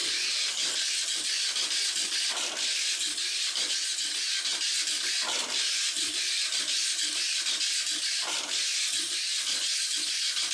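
Mini 4WD-style car with a brushless motor running laps on a plastic three-lane track: a loud, steady high whir of motor and wheels on the track, rising to a louder surge about every three seconds, once per lap.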